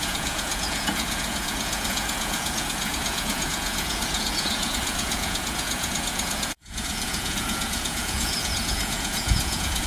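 Merseyrail Class 508 electric multiple unit running slowly into the platform and coming to a stand, a steady low rumble from its motors and equipment. The sound cuts out briefly about six and a half seconds in, and there is a short thump near the end.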